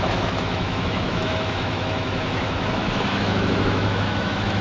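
Chevy Silverado 2500HD pickup driving on a muddy dirt trail in four-wheel-drive low: steady engine hum under tyre and wind noise, heard from outside the truck near the front wheel. The low engine tone grows stronger about three seconds in.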